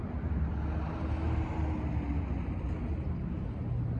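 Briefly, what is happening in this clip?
City street traffic.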